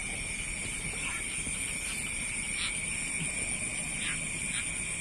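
Night insects such as crickets keep up a steady high-pitched chorus, with a few faint splashes from feet wading through shallow muddy water.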